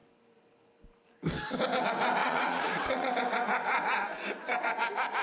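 Comedy-club audience breaking into loud laughter about a second in, after a short hush.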